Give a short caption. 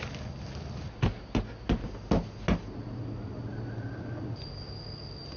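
Rocks knocking and clacking against each other as they are set by hand into a stone-lined trench, in sharp, irregular knocks. Behind them a thin, steady high-pitched tone comes and goes.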